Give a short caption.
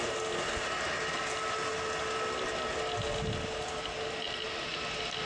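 Airbus A320neo turbofan engines running with a steady, multi-toned whine as the airliner moves slowly along the runway.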